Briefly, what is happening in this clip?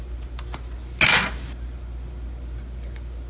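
Small metal scissors working a paper sticker strip: a faint click early on.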